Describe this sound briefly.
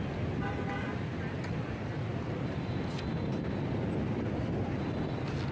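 Steady open-air city noise, the low rumble of distant traffic.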